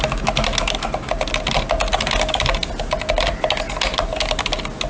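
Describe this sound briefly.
Continuous fast typing on a NINJA87 Alu XO aluminium tenkeyless mechanical keyboard fitted with stock, unlubed Healios v2 silent linear switches and stock hybrid stabilizers.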